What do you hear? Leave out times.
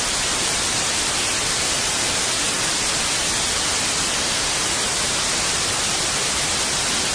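Steady, even hiss of television static, brightest in the high end, with no tone or rhythm in it.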